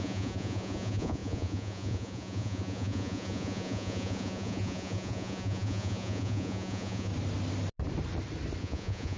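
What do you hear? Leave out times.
Motorboat engine running steadily at cruising speed, a low even hum under the rush of water along the hull and wind buffeting the microphone.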